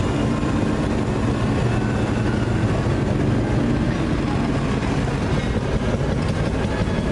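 Small engine of a rail motor car (track speeder) running as the car pulls away along the track. From about six seconds in, a rapid, even engine beat grows plainer.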